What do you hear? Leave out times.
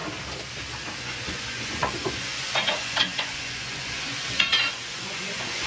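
Steel fire iron knocking and scraping in the firebox of a 1952 steam locomotive as the leftover fire is broken up and knocked down through the grate into the ash pan.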